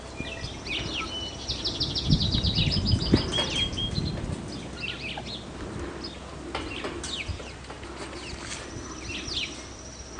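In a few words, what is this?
bird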